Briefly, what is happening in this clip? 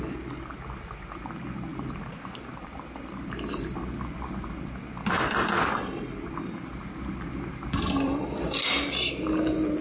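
Pot of chicken broth simmering, with a wooden spoon knocking against the pot as purslane leaves are stirred in.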